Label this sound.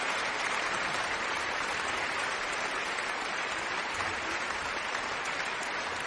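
audience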